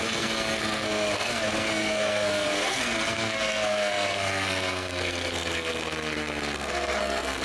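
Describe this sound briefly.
Works Kawasaki KR750 racer's two-stroke triple engine under way at speed.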